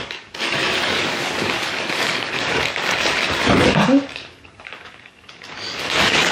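Plastic bag rustling and crinkling as it is pulled out of a cardboard box, with the box being handled; a louder knock about three and a half seconds in.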